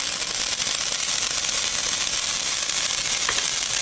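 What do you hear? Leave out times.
Old Moog Nico 'Extra Bunt' coloured sparklers burning with a steady sizzling hiss and an odd crackling sound.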